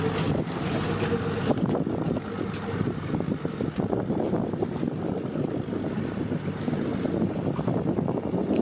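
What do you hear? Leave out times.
Boat engine idling steadily.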